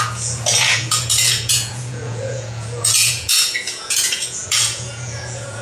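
A spatula clinking, tapping and scraping against a frying pan in quick irregular strokes as chicken is stirred in its sauce, over a steady low hum that drops out for about a second midway.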